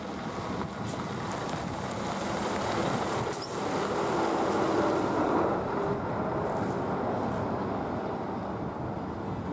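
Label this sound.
truck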